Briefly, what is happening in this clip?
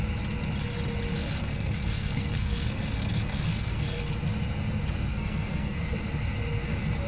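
Fishing boat's engine running steadily with a deep, even rumble.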